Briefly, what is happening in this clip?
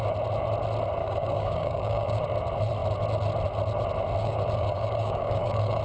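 Steady wind buffeting on the microphone and road noise from a bicycle riding on pavement.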